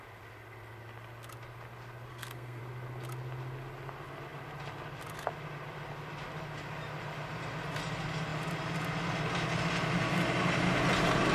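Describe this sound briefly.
A Class 55 Deltic diesel locomotive with its two Napier Deltic two-stroke engines running. Its engine drone grows louder as it approaches.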